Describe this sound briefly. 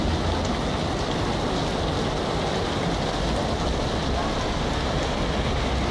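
Heavy rain pouring onto a waterlogged road and pavement, a steady dense hiss of drops splashing into standing water.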